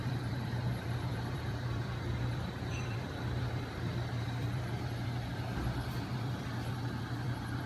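Homemade magnet engine rig running steadily: a 12 V DC electric motor spins a 5 kg flywheel and its magnet arms, giving a steady low hum with a mechanical whir.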